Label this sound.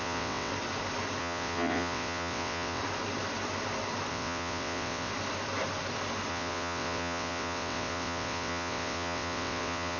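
frying food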